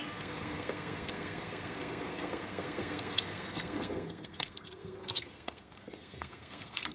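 Small plastic clicks and rattles as the start relay and overload protector are worked off a refrigerator compressor's terminals, scattered through the second half. Under them a steady low rumble fades out about halfway through.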